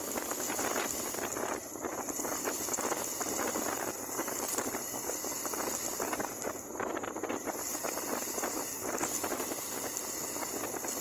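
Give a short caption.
Suzuki GN125 motorcycle under way, its single-cylinder four-stroke engine running steadily beneath a constant rush of wind over the microphone.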